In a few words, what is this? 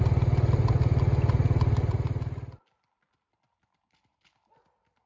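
horse hooves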